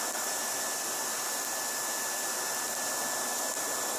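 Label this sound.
forge fire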